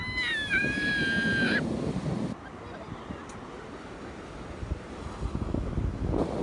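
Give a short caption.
Atlantic surf breaking and washing up the beach in a steady rush.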